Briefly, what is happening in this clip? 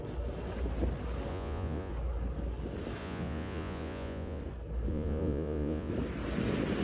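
Sea waves washing onto the shore, with wind buffeting the microphone.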